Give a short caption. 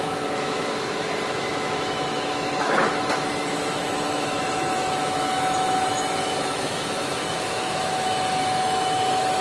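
Forklift raising its mast: a steady mechanical whine from the lift drive.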